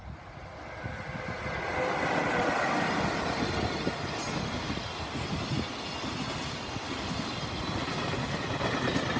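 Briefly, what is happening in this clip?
Electric freight train passing close by.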